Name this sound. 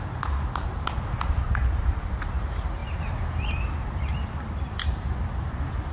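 outdoor ambience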